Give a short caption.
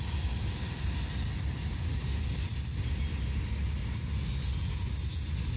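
Freight train cars rolling past on the rails: a steady, heavy rumble of wheels on track.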